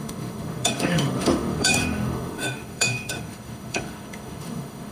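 Metal spoon clinking against a dish about half a dozen times, some strikes leaving a short ringing tone.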